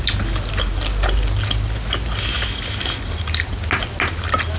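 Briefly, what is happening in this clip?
A person chewing a mouthful of pork and cabbage curry rice, with a few sharp mouth or utensil clicks, two of them close together late on.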